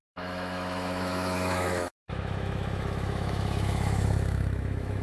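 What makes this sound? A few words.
passing vehicles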